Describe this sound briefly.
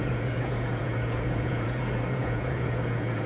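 Aquarium aeration running: a steady bubbling of air through the tank water, with a low steady hum underneath.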